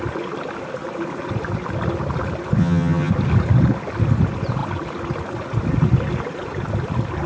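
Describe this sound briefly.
Shallow river water running steadily over its bed.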